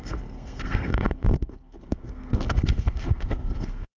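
Handling noise from a camera being grabbed off its mount and tumbling: a run of irregular knocks and clatter, loudest about one and a half seconds in and again around three seconds.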